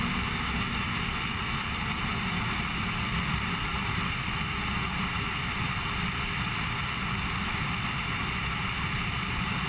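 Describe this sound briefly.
Steady wind rush over a helmet-mounted camera on a Yamaha sportbike at road speed, with the bike's engine faint beneath it, its pitch drifting slowly up and down with the throttle.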